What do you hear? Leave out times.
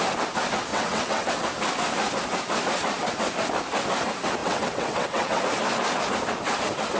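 Steam-hauled heritage train, drawn by LMS Black Five 45428, running along the line, heard from an open coach window. A steady rush of wheel and wind noise with a quick, uneven beat runs throughout.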